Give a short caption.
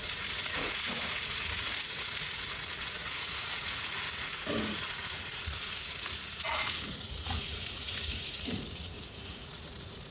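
Kuruma prawns sizzling on a teppanyaki iron griddle.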